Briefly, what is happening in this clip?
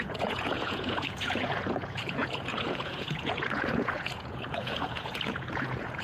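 Water splashing and dripping around an inflatable kayak as it is paddled.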